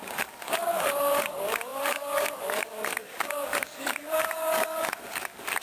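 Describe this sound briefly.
A large football supporters' crowd singing a chant in unison, with many hands clapping in rhythm.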